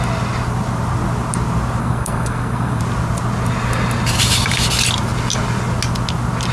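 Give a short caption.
LEGO bricks clicking and tapping as they are handled, pressed together and set on the table.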